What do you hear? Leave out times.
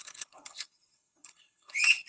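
Black-capped lory whistling.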